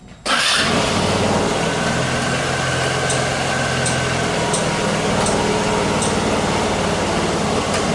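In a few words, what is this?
scooter engine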